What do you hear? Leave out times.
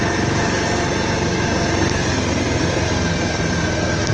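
Steady engine and wind noise of a light vehicle driving along a road, heard from on board.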